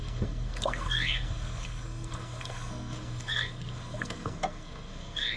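Wooden spoon stirring a thickening milk-and-roux white sauce in a stainless steel stockpot, the liquid swishing, kept moving so it doesn't scorch on the bottom. Several short high squeaks come through a second or two apart over a low steady hum.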